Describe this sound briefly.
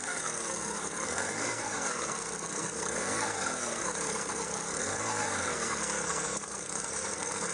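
Jiffy propane ice auger's small engine running.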